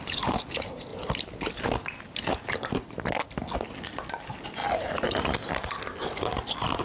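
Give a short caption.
Ice being bitten and chewed close to the microphone: a dense run of sharp crunching cracks.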